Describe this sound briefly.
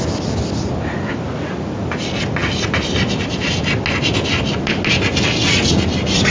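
Chalk scratching on a chalkboard as words are written.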